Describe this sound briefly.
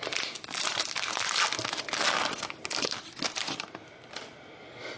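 Foil wrapper of a Panini Prizm trading-card pack being torn open and crinkled by hand.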